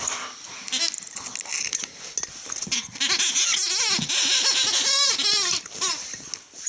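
Greyhound chewing a rubber squeaky toy, squeezing out a run of wavering squeaks through the middle of the stretch, with scattered knocks and rustles from the toy and bed.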